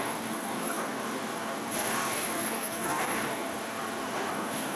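Factory floor machinery running with a steady hum, with two short hisses about two and three seconds in.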